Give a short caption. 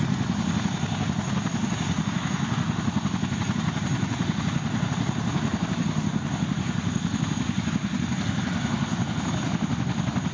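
Boeing Chinook tandem-rotor helicopter running on the ground, its twin Lycoming T55 turboshaft engines driving both rotors. A loud, steady low rotor rumble sits under a high, steady turbine whine.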